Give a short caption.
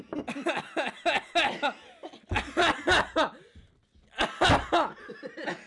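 Several teenage boys laughing hard in quick repeated bursts.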